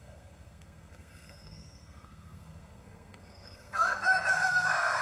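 Rooster crowing once: a loud cock-a-doodle-doo of about two seconds, starting about three and a half seconds in, held and then dropping in pitch at the end.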